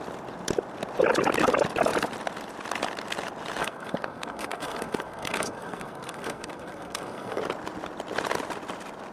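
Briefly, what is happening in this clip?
Plastic console trim around a Lexus SC's automatic shifter being pried and worked loose by hand and screwdriver: scattered clicks, scrapes and rattles of hard plastic.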